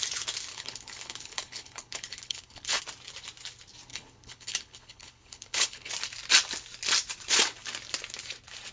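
Foil wrapper of a Panini Mosaic football card pack crinkling and tearing as it is ripped open by hand, with several sharper, louder crackles in the second half.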